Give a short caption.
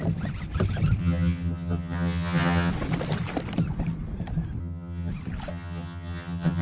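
Water sloshing and splashing around a kayak, in several short surges.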